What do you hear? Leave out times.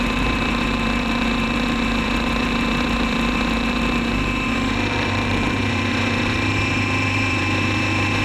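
Motor and rotor of an RC copter heard through its own onboard camera: a loud, steady drone with a constant whine.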